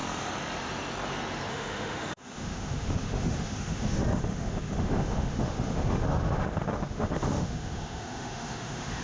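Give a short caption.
Diesel engines of road-construction trucks and paving machines running.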